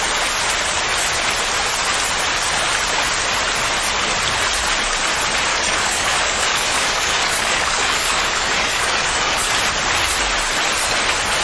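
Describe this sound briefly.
Steady, even rushing noise of a white-noise-style soothing track for colicky babies.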